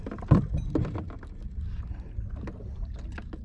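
Steady low rush of wind and water around a small outrigger boat, with scattered sharp clicks and taps of split-ring pliers and metal jig hardware handled close by; the loudest tap comes less than half a second in.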